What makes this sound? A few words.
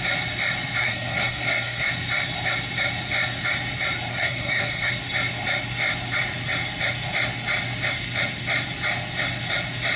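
model steam locomotive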